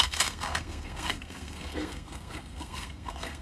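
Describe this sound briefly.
Close-miked biting and chewing of soft, foamy freezer frost: a few loud crunching bites in clusters, with quieter rustling and chewing between.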